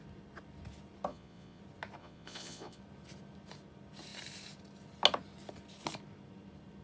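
Glue-up handling sounds: a plastic wood-glue bottle being squeezed, with two short hissy squirts, among light clicks and knocks of small wooden pieces. The sharpest knock comes a little after five seconds in.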